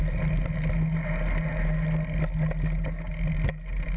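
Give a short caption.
Loud, steady rumble and wind noise of a mountain bike being ridden over grass and rough ground, picked up by a GoPro camera clamped to the seat post.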